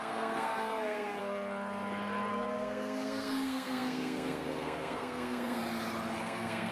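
Car engines passing at speed on a race track, their notes rising under acceleration and falling as they go by, with a motorcycle engine among them.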